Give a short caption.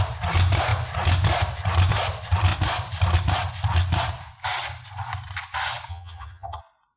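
Raw potatoes being worked with a hand kitchen tool.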